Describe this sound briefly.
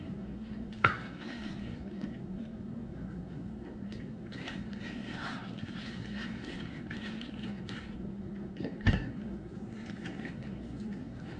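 Frozen fruit pieces tipped from a plastic bag into a blender jar: bag rustling and crinkling, with pieces knocking against the jar.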